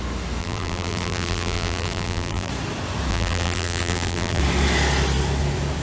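A road vehicle driving past on the street. Its engine and tyre noise grows, peaks about three and a half to four and a half seconds in, then fades, over a steady low traffic rumble.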